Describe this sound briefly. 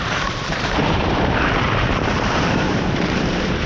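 Wind rushing over the microphone of a camera carried down a groomed ski run at speed, mixed with the hiss of edges sliding over the snow.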